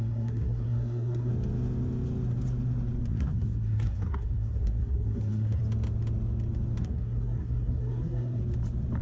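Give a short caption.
1987 VW Scirocco's four-cylinder engine pulling the car through an autocross course, running steadily with the revs rising and falling a little between cones.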